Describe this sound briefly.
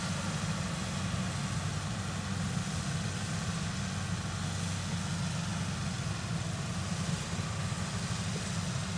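Kubota DC70 Plus rice combine harvester's diesel engine running steadily.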